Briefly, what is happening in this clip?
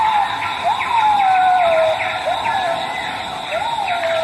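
Wild bush ambience.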